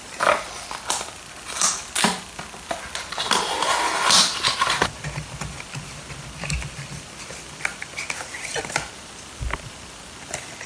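A cardboard box being opened by hand, its flap pulled open and a paper insert handled: a series of sharp crackles and clicks, with a longer rustle about four seconds in.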